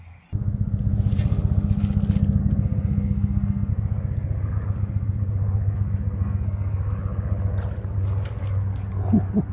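Motor vehicle engine running close by. It comes in abruptly about half a second in and holds a steady low hum with a fast, even pulse.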